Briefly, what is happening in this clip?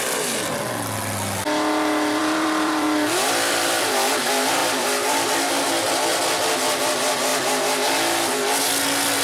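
Big-block V8 engines of mega mud trucks revving hard at high rpm, the engine note wavering up and down.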